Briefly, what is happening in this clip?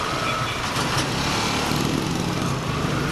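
Small motorcycle engine running steadily at low speed, with street noise.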